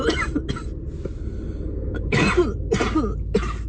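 A woman coughing in several short bursts, with some throat clearing, after a harsh hit from a cannabis vape cartridge; the loudest cough comes about two and a half seconds in. A steady low hum runs underneath.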